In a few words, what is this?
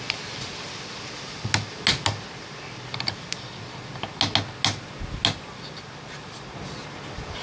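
clicks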